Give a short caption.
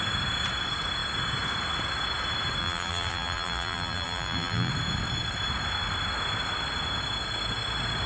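Distant 2M62U diesel locomotive running as it approaches along the track, a steady low rumble.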